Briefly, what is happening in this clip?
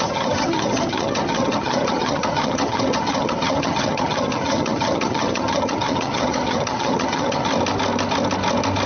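Double-cylinder piston-valve steam engine running fast, a rapid, even clatter of exhaust beats and valve gear over a steady hiss of leaking steam.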